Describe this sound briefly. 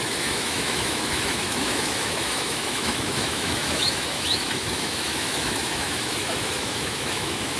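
River water rushing steadily over a weir and through the white water below a waterfall, a dense even noise with no breaks.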